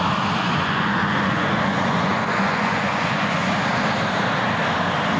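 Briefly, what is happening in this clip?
Engine of a modified pulling tractor running at full power as it hauls the weight-transfer sled down the track: a loud, steady noise with no let-up.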